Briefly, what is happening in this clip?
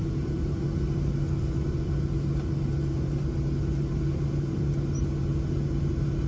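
Cabin noise of a Boeing 737-800 on the ground after landing, heard from a window seat over the wing. The CFM56-7B engines and airframe make a steady low hum with a rumble underneath that does not change.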